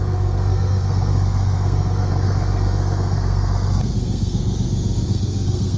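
An engine running steadily with a low, even hum; a higher hiss over it drops away about three and a half seconds in.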